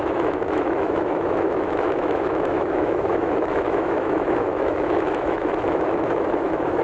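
Steady rushing noise of a vehicle in motion, with wind on the microphone.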